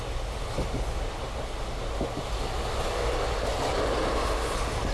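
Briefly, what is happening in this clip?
Old Indian Railways sleeper-class coach running along the track: a steady low rumble of wheels on rails with scattered clicks from the wheels passing rail joints.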